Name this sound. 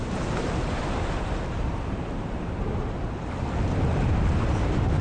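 ocean waves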